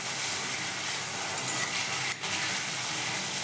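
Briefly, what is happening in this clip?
Whole flat beans (sheem) frying in hot oil in a metal pan: a steady sizzle, with a metal spatula turning them now and then.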